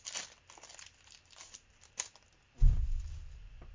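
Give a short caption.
Foil Pokémon booster pack wrapper crinkling and tearing as it is opened, in scattered bursts.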